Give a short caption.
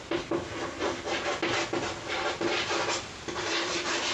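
Chalk writing on a chalkboard: a quiet run of short, irregular scratches and taps as letters are written out.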